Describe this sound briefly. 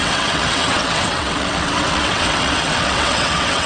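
Steady machine-shop noise from multi-spindle screw machines running, a continuous hiss with occasional faint clicks.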